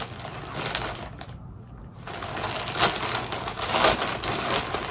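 Rustling and crinkling of clothing packaging being pulled at by hand to get it open, with a few sharp crackles and a short lull between about one and a half and two seconds in.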